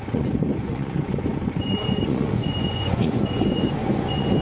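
Telehandler's diesel engine running as its warning alarm beeps four times, evenly, starting a couple of seconds in.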